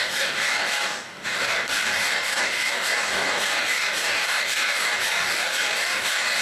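Rhythmic back-and-forth rasping of a hand tool being worked, about three strokes a second, with a brief pause about a second in.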